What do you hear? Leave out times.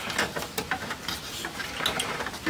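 Scattered small clicks, taps and rubs of hands and a screwdriver working the plastic disc-clamp bracket and screws of an opened Technics CD changer.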